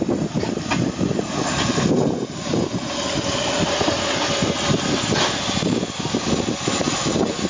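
A 15-inch gauge steam locomotive running slowly past at close range, with its rough, pulsing running noise and some steam hiss from around the cylinders.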